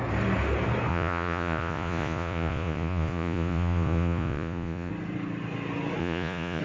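A motor vehicle's engine running close by on the street, a steady low hum that is loudest for the first four seconds or so and then eases a little.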